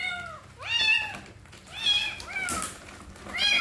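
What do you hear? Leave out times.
Kittens meowing again and again, high thin calls that rise and fall in pitch.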